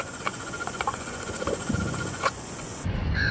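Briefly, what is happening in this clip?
Underwater ambience picked up by an action camera in its housing: scattered sharp clicks and crackles over a faint steady tone and hiss.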